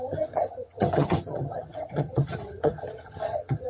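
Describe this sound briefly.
Sheets of scored cardstock being folded and their creases pressed flat with a bone folder on a desk: a run of rubbing strokes, paper rustles and light knocks.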